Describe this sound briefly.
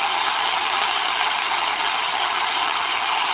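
Steady static hiss, like white noise, with no pitch or rhythm.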